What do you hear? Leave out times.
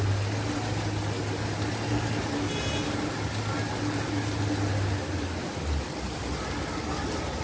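Steady noise of heavy rain over a flooded street.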